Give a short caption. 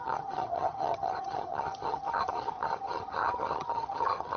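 Stone pestle rolled back and forth over a flat stone grinding slab, crushing wet mustard seeds into paste.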